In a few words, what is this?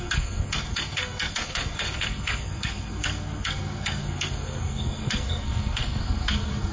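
crank winch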